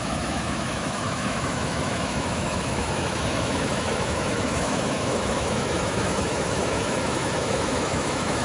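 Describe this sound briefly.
A small waterfall pouring over rock in two streams.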